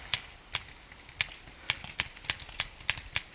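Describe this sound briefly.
Paintball markers firing.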